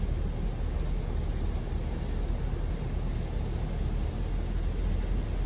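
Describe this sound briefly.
A vehicle driving slowly through floodwater, heard from inside the cab: a steady low rumble of engine and wheels in water.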